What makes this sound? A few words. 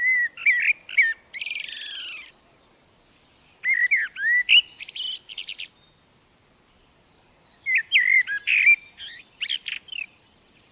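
bird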